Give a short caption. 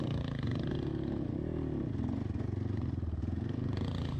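ZUUM CR300NC enduro bike's 300 cc single-cylinder engine (the 177 engine) climbing a steep, rocky trail under load, its revs rising and falling again and again as the throttle is worked.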